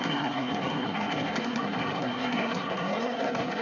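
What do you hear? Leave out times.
HP 7585B pen plotter drawing small dots: its servo motors hum and whir steadily as the pen carriage and paper shuttle, over a fast, even patter of ticks from the pen dropping and lifting.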